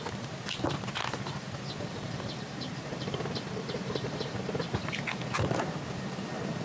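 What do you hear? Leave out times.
Scattered light clicks and taps of alcohol markers and a coloured pencil being handled and set to sketchbook paper, over a steady low hum.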